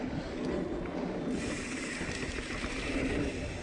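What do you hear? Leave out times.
Intense Primer mountain bike ridden at speed down dirt singletrack: tyres rolling and scraping over packed dirt, the bike rattling over bumps, with wind rushing over the camera microphone.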